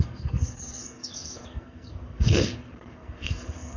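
Small birds chirping in quick high twitters, with one loud thump about two seconds in, over a faint steady hum.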